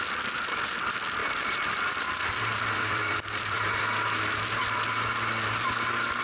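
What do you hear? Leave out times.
Formula RP1 single-seater race car's engine running steadily at speed on track, heard from the open cockpit.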